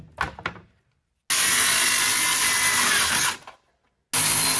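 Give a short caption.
Power tools working wood in several short runs, with sharp knocks and taps between them.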